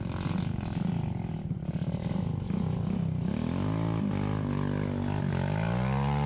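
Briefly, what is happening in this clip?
Trail motorcycle engine revving up and down under throttle.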